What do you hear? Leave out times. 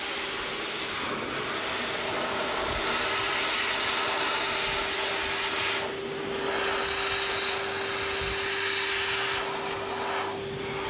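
Dog grooming dryer blowing air through a wet standard poodle's curly coat.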